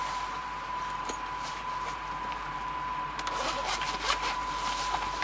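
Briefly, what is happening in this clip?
Plastic packaging crinkling and crackling in the hands, in bursts of short crackles, over a steady hiss of heavy rain on the van and a thin steady whine.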